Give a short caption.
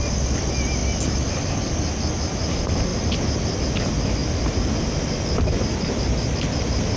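Forest insects chirring steadily.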